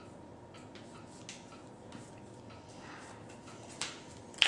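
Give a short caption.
Light clicks and taps of Magic.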